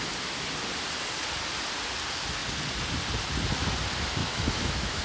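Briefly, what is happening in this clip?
Heavy rain pouring down steadily.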